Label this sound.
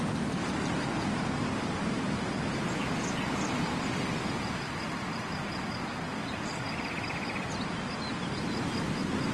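wind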